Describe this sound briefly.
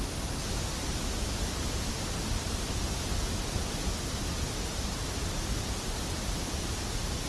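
Steady pink-noise test signal from a loudspeaker, picked up by an Audix OM7 dynamic microphone and played back as an even, unbroken hiss.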